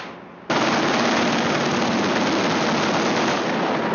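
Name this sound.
explosion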